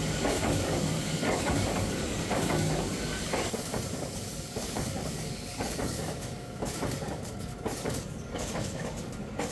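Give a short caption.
Flywheel-driven mechanical power press punching slots in galvanized steel sheet as its rollers feed the sheet through: a fast, continuous run of metal strikes over the machine's steady hum.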